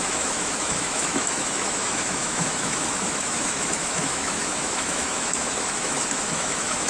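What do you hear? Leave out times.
Steady rain falling, an even hiss with scattered ticks of single drops striking.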